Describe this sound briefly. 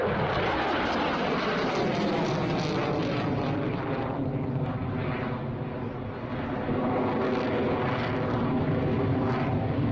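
Loud, continuous jet engine noise from a delta-wing fighter jet flying a display overhead.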